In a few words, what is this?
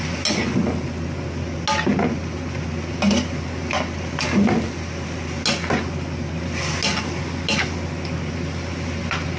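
spatula in wok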